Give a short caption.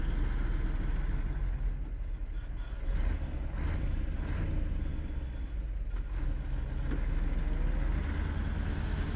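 Heavy diesel earthmoving machinery running.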